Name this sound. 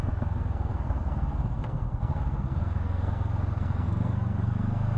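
motorcycle engine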